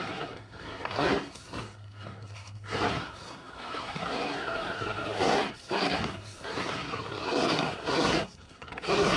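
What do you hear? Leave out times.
Radio-controlled Enduro Trail Walker crawler truck climbing over rocks: its small electric motor and gears whir in repeated spurts with short pauses, and its tyres scrape and crunch on rock and gravel.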